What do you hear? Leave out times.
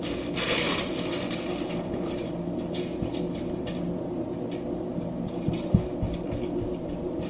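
Hands patting and pressing a dry rub into a slab of pork spare ribs on aluminium foil.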